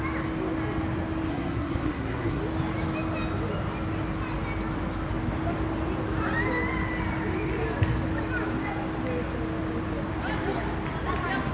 ambience of the park
captation : ZOOM H4n
15 April 2022, 16:00